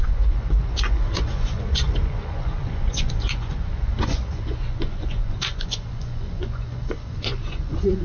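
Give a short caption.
Close-miked eating sounds of chocolate layer cake with cream frosting: irregular wet mouth clicks and smacks while chewing, and a metal spoon scraping into the cake, over a low steady hum.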